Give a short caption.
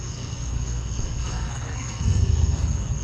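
Steady low roar of a propane-fired crucible furnace.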